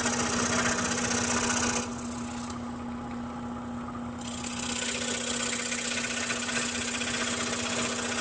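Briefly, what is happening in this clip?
Scroll saw running, its blade sawing through a stack of layered wood coaster blanks: a steady motor hum under a dense rasping hiss of the cut.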